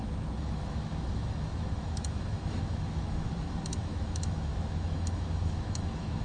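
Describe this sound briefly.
Computer mouse clicking, about seven sharp clicks spaced irregularly, over a steady low background hum.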